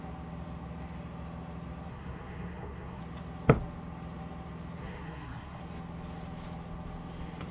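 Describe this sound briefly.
Hand work on a metal stovepipe.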